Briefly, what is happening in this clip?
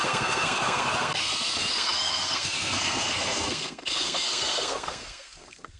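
Power ice auger boring through lake ice: the motor runs with a high whine over a rough grinding of the blades.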